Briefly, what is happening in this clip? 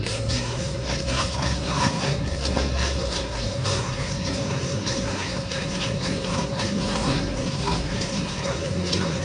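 A pestle being scraped and rubbed over a flat stone mortar (ulekan on cobek) as rujak sauce of ground peanuts is mashed by hand.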